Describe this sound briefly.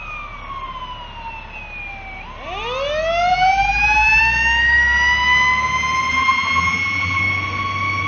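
Emergency vehicle sirens on responding fire-rescue apparatus over a heavy truck engine's low rumble.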